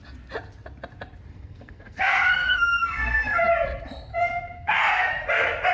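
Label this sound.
monkey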